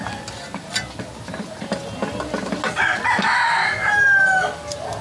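A rooster crows once, starting about three seconds in and lasting about two seconds, the loudest sound here. Before it come a few light metallic clicks of a screwdriver turning a screw.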